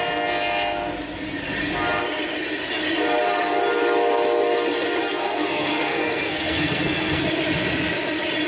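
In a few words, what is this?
freight train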